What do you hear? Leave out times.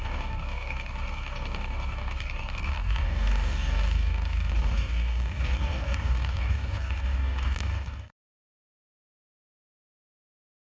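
Snowmobile engine running steadily under way, heard from on board with a heavy low rumble.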